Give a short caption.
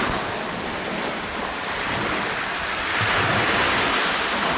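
Wind buffeting the microphone in swells.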